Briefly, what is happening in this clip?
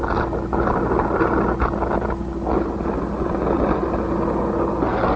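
Electric motor and gear drive of a belt-driven shear-flow apparatus running, a steady mechanical hum with an uneven rumble.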